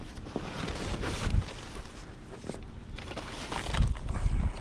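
Cardboard boxes and plastic trash bags being shifted and handled, with irregular rustling and scraping and a couple of heavier thumps, one about one and a half seconds in and one near the end.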